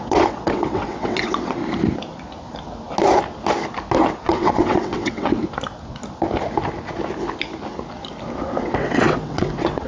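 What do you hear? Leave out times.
Close-miked eating sounds of a man finishing a cup of instant ramen: chewing, slurping and swallowing noodles and broth, with frequent short wet clicks.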